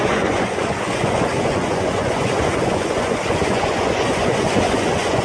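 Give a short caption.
Loud, steady rush of wind and water from an outboard boat running at speed over light chop, rough and uneven in texture.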